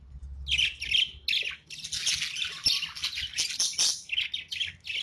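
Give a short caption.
Pet budgerigars chattering: rapid high chirps and warbling run almost without a break.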